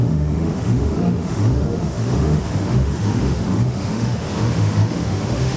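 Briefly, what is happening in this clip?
Huka Falls, a large waterfall running at about half its full flow, pouring into the river close by as a heavy, steady rush of water. A jet boat's engine runs low underneath.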